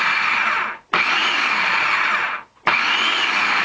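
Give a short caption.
Cuisinart food processor motor being pulsed, its dough blade spinning through dry flour, salt and olive oil.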